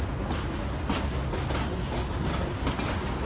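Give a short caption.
A freight train's wagons roll past on the rails: a steady rumble with the clickety-clack of wheels over rail joints, growing slightly louder.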